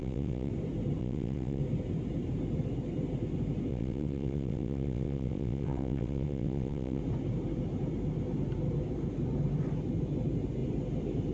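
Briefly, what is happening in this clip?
Steady low rumble of an airliner in flight, heard from inside the passenger cabin: engine and airflow noise.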